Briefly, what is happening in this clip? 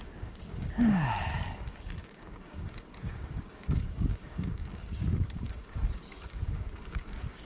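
Mountain bike climbing a concrete-block paved road, heard through an action camera's microphone: irregular low rumble from wind on the microphone and tyres over the pavers, with small clicks and rattles.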